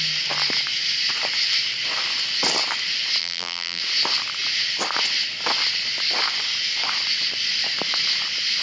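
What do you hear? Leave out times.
A steady, high-pitched chorus of night insects.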